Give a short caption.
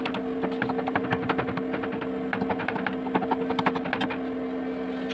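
A knife whittling a wooden spoon blank by hand: irregular sharp clicks and snaps of the blade cutting and splitting off wood chips, over a steady hum.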